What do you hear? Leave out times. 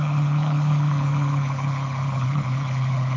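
Lamborghini Aventador's V12 engine on a cold start.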